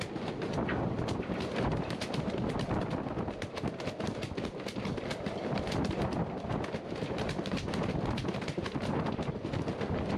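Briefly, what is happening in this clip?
Gale-force wind buffeting the microphone, with a dense, continuous crackle of wind-driven rain and spray striking it.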